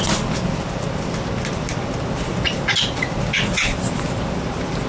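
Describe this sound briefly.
Cockatiel giving short chirps and squawks in uneven clusters of quick notes, with pauses between them.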